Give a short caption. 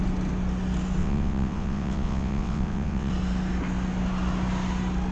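A small passenger ferry's engine idling while moored, a steady low hum with a constant drone.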